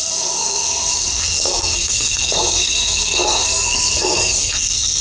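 Night insect chorus: a steady, high-pitched layered trilling, with a few faint softer sounds about a second apart near the middle.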